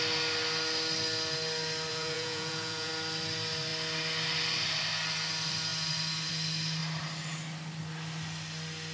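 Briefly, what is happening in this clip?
Tormach 440 CNC mill spindle running at about 10,000 rpm while a small end mill cuts an aluminium block: a steady hum with fainter tones that come and go, over a hiss that rises and falls.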